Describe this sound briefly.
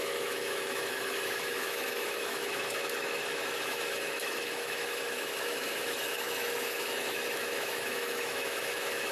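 Milling machine running steadily with a slitting saw cutting a slot in a half-inch aluminium plate: a steady hum under the hiss of the cut.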